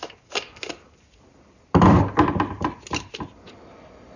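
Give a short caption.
Small plastic clicks, knocks and rattles as AAA batteries are fitted into a Klein Tools RT250 outlet tester, its screw-down battery cover worked with a Phillips screwdriver.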